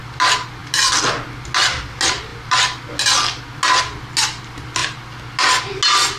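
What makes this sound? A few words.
stirring spoon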